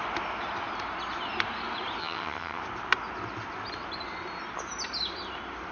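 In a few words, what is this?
train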